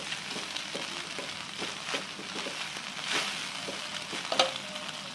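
Vermicelli noodles stir-frying in a wok: a steady sizzle with a metal spatula scraping and tapping against the pan as the noodles are tossed, and one sharper clink about four and a half seconds in.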